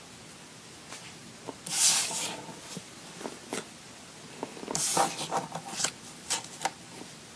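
Paper rustling as paper screen cutouts are lifted off a paper phone template and another is laid on, in two short bursts about three seconds apart, with light taps and clicks between.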